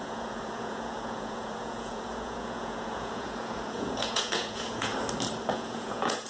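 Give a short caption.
Wooden craft stick stirring acrylic pouring paint in a plastic cup, a rapid run of small scrapes and ticks against the cup wall.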